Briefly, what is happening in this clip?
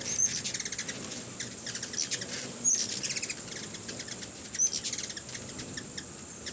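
A crowd of ruby-throated hummingbirds at feeders, giving sharp, high chips and twittering chatters in irregular clusters as they chase one another during a feeding frenzy.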